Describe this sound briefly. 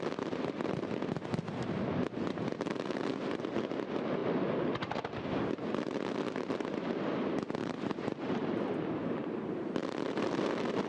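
Fireworks display by Di Matteo in a dense, unbroken barrage: many overlapping bangs and crackling bursts with no pause between them.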